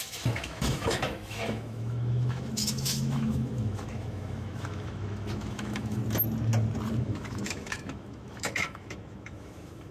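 Metal knocks and rattles as a sheet-metal blower housing with its squirrel-cage wheel is handled, then a low steady hum for several seconds. Sharp clicks near the end as a truck's tool-compartment door is unlatched and opened.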